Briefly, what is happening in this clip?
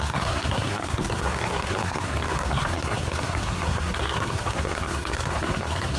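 Steady rain pattering on the shallow water and mud of a flooded rice field.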